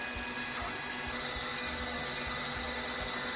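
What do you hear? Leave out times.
Laser cutter running.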